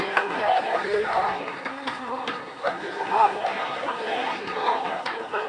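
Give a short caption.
Several voices talking over one another, words indistinct.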